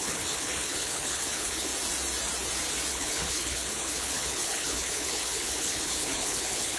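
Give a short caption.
Shower water spraying steadily onto a tiled shower floor and a cat standing under it.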